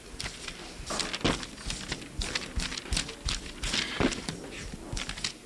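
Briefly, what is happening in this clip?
Scattered footsteps with irregular light knocks and bumps, including microphone handling noise, in a quiet room.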